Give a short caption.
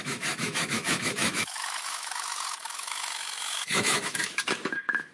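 Hand pruning saw with a coarse-toothed blade cutting through a green log.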